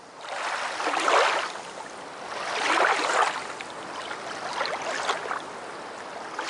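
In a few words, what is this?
water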